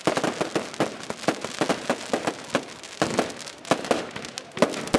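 Aerial fireworks bursting overhead: a dense, irregular run of sharp pops and crackles several times a second, with a few louder reports standing out.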